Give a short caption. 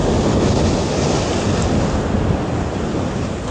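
Sea surf washing against rocks, with wind buffeting the microphone.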